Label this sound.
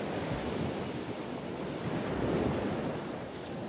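wind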